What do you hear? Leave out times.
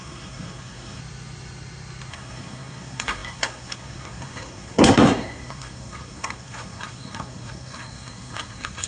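Scattered clicks and clatter of a ratchet wrench and socket extension being worked on the spark plugs of a K6A engine, with a few louder knocks spread through, over a faint steady hum.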